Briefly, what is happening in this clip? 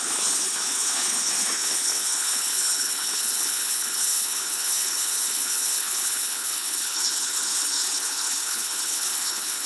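JetCat PHT2 model helicopter turbine running on the ground after landing.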